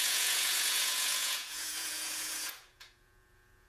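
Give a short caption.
Cordless impact wrench hammering on the flywheel bolts of an engine on a stand.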